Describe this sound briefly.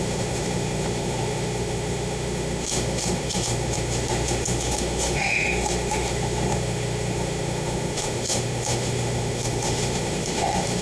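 A guinea pig chewing leafy greens.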